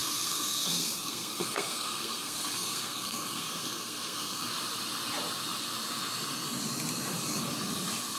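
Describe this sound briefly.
Steady hiss of a dental dry-field suction device (a combined cheek retractor and saliva ejector) drawing air from the mouth, with a few short clicks.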